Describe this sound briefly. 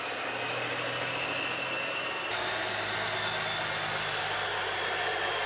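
Peterbilt 359's diesel engine running slowly, heard from inside the cab, with a thin steady high whine over the rumble.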